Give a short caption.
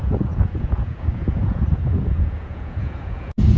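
Wind rumbling on the microphone.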